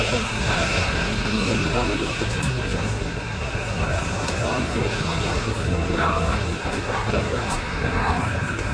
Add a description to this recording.
airport sounds on a windy restaurant terrace.